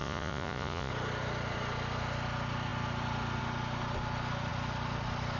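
Portable generator's small engine running at a steady speed, with no change in pitch.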